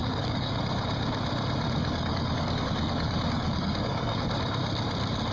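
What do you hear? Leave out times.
Boat motor running steadily at slow trolling speed.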